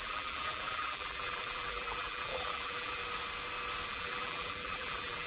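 Cordless drill running at a steady speed, driving a wood-auger honey pump inside a flow hive frame: an even motor whine and hum with no change in speed.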